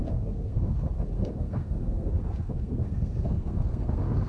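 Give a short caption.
Wind buffeting the camera microphone.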